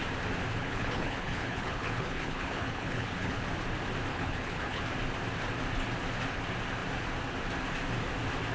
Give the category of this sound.
Sound effects > Natural elements and explosions